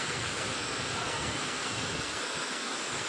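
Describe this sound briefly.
Heavy rain falling, a steady even hiss with no letup.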